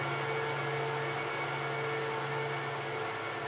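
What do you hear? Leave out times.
Cooling fans of an Apple Xserve 2008 server and Xserve RAID running: a steady whir with a low hum that throbs slowly, gradually getting quieter.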